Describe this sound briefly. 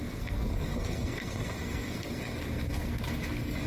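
Steady low hum of rooftop air-conditioning equipment running, over scattered small clicks and clinks of hand tools working wires and terminal screws in an electrical disconnect box.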